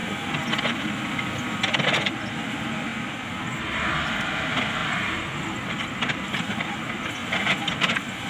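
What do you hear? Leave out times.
Komatsu PC78US hydraulic excavator working, digging soil and loading it into a dump truck: a steady engine and hydraulic drone with frequent knocks and clanks from the bucket and tracks.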